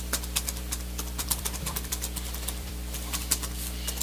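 Steady low electrical hum on the recording, with irregular light clicks and taps from handling things at the meeting table.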